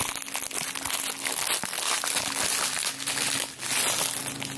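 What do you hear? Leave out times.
Thin plastic shrink-wrap from a DVD case crinkling as it is handled and pulled at: a dense, irregular run of crackles with a few sharper ones.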